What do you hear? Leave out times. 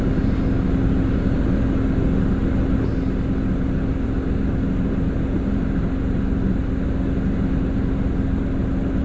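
Car door handling as the driver gets out.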